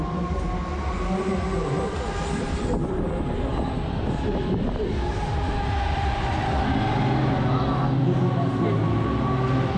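Pendulum fairground ride in motion, heard from the rider's seat: a steady rumble with wind rushing over the microphone. Machine whine tones slide slowly up and down in pitch as the arm swings, and a deeper hum comes in about seven seconds in.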